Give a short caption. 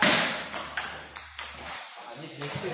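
Table tennis balls clicking off paddles and table tops during rallies, a quick irregular series of sharp clicks.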